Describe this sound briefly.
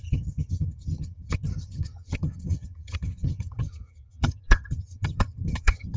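Hands slapping, patting and rubbing a man's head and hair in a head massage.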